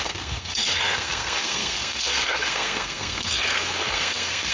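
Potato slices sizzling steadily in hot vegetable oil in a cast-iron kazan, flaring up three times as a metal spatula stirs and turns them.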